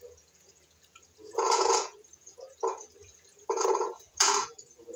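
Water gurgling down a bathroom sink drain in four short gushes, the first and longest about one and a half seconds in.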